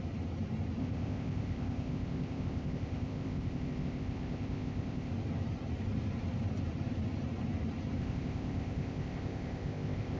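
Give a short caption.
Combine harvester running steadily while harvesting corn, heard from inside the cab: a constant low drone of engine and threshing machinery.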